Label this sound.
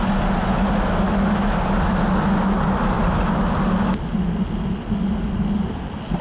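bicycle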